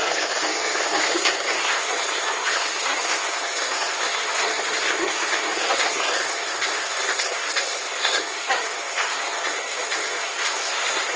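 Loud, steady street din of a busy market road, auto-rickshaw and other vehicle traffic mixed with general bustle, with two brief high beeps about two and a half and eight and a half seconds in.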